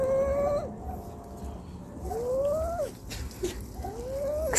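A cat meowing over and over, about four drawn-out calls that each rise in pitch, typical of hungry cats at feeding. Near the end a fast, even scratching noise starts, about six strokes a second.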